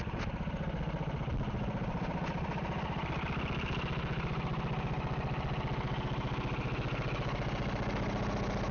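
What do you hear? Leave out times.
The replacement MTD engine on a 36-inch Scag walk-behind mower, running steadily and loud enough to drown out speech.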